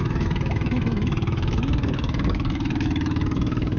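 Steady wind buffeting the camera's microphone aboard a small sailing catamaran under way, a loud, unbroken rumble.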